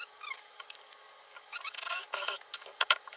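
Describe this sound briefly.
Handling noise at a workbench: a cordless drill's chuck being turned as the bit is changed.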